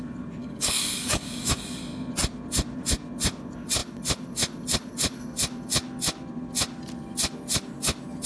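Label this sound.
welder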